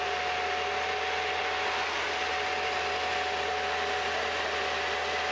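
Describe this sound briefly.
Finotto self-propelled high-clearance crop sprayer running steadily while spraying.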